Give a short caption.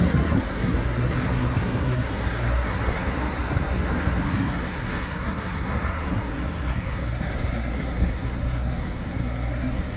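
City street traffic.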